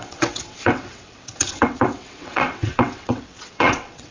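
Spatula scraping and knocking against a glass bowl and a steel pot as thick, wet soaked idli rava is scooped into urad dal batter, with soft wet plops. Irregular sharp clicks, the loudest near the end.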